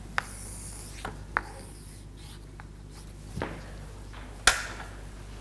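Chalk on a blackboard: a few sharp taps and a brief high scratch about half a second in as figures are written, then a louder single knock near the end.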